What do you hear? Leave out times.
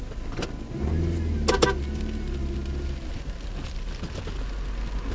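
Car driving in heavy rain, heard from inside the cabin: a steady low rumble of engine and wet road.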